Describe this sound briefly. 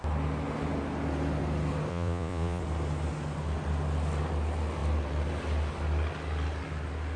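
Wind buffeting the microphone over highway traffic rumble.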